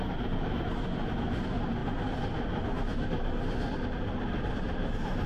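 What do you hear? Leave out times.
Electric passenger train picking up speed.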